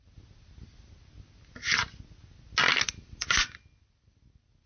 Pistol reload
Removing and replacing a mag of my airsoft pistol.